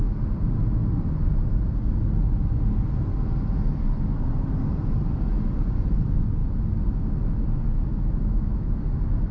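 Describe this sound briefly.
Steady in-cabin road noise of a 2021 Perodua Ativa 1.0 Turbo cruising at speed: a low rumble of tyres and its turbocharged three-cylinder engine.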